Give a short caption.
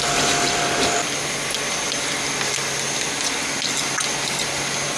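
Scattered small clicks and rustles of handling, close by in a small space, over a faint steady hum.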